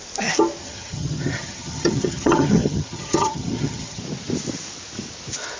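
Heavy old wooden beams knocking and thudding as they are shifted and dropped in grass, several knocks with the heaviest, deepest thud about two and a half seconds in, then grass rustling.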